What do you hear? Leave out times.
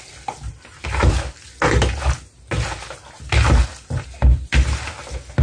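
A gloved hand mixing chicken pieces and vegetables with seasoning in a bowl. It makes irregular wet squelches and rustles.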